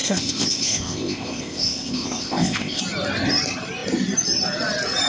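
Birds chirping faintly over quiet outdoor ambience.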